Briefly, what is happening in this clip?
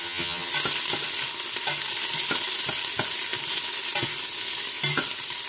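Garlic, onion and ginger sizzling in olive oil in a stainless steel pot, with a utensil scraping and tapping against the pot as it stirs.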